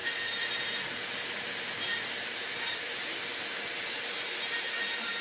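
High-speed rotary carving tool with a diamond burr running steadily: a high whine with a grinding hiss as the burr smooths down carved scales on a wooden .22 rifle stock.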